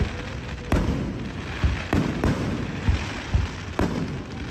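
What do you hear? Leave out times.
Aerial firework shells bursting overhead.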